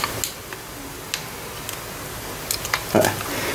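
A few light, sharp clicks of hard plastic in the first second and a half as a battery adapter and a Ryobi cordless tool are handled and fitted together.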